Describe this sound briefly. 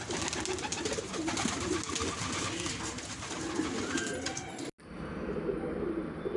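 A flock of domestic pigeons cooing continuously, many birds calling over one another.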